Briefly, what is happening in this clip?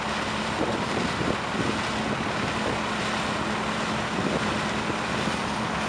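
Massey Ferguson Beta 7260 combine harvester running while harvesting corn.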